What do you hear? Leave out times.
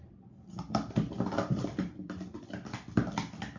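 Speed Stacks plastic sport-stacking cups being stacked up and down fast on a stacking mat.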